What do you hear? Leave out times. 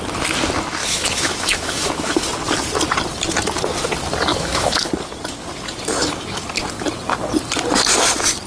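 Close-miked eating.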